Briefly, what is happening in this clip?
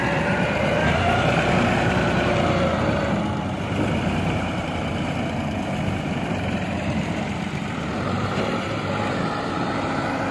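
Farm tractor diesel engine running under load, its pitch rising and falling several times as the throttle changes.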